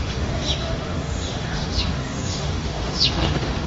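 Small birds chirping: short, high chirps that drop quickly in pitch, about one a second, the loudest a little over three seconds in.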